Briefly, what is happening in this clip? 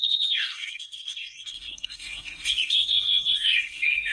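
Common iora (cipoh) singing in repeated phrases: a long, steady high whistle.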